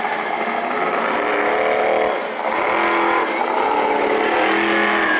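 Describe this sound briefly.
Monster truck's supercharged engine revving in repeated surges, its pitch climbing and dropping again and again as the truck drives across the dirt arena.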